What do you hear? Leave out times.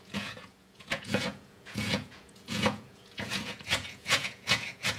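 Rhythmic rasping, rubbing strokes of hand food preparation in a kitchen.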